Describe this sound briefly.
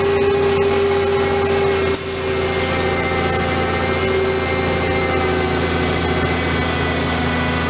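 Oilfield bed truck's winch hauling a loaded cement bulker, driven by the truck's engine: a steady high whine over a low engine hum.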